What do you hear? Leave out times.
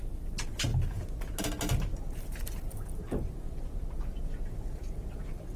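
Small clicks and metallic rattles of a fishing hook and lure being handled as a pouting is unhooked.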